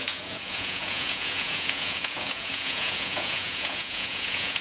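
Chopped onions and green chillies sizzling in oil in a nonstick frying pan, with a steady hiss. They are stirred with a spatula, giving a few light clicks about half a second in and again near the end.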